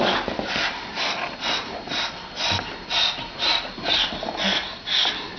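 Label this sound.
cockatoo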